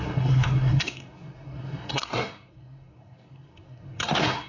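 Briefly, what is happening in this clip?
Handling noise of electrical wires being twisted and arranged inside a plastic fan base.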